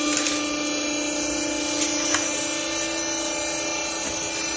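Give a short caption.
Hydraulic power unit of a vertical used-clothes baler running with a steady hum as the press platen lifts off the strapped bale.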